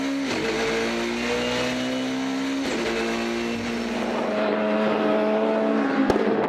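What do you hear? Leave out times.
BMW touring race car's engine heard from inside the cockpit under hard acceleration on track. The pitch climbs through the revs and drops back at each gear change, several times over.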